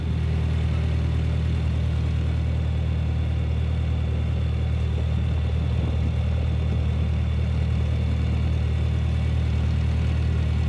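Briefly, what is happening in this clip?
John Deere 3020 tractor's four-cylinder engine running steadily at road speed.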